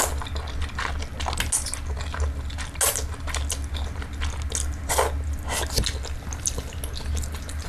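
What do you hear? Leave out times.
Close-up mouth sounds of someone eating chilled liangpi wide noodles: short wet clicks of chewing and crunching throughout.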